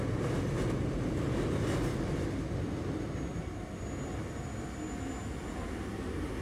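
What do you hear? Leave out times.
Osaka Metro 22 series subway train heard from inside the car while running between stations: a steady rumble of wheels on rail and traction motors.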